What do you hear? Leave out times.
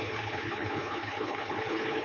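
Steady background hum and rumble with faint pitched tones and no distinct events.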